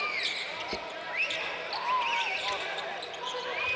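Courtside sound of a live basketball game: steady crowd hubbub with short high-pitched squeaks of sneakers on the hardwood court, and a single ball bounce about a second in.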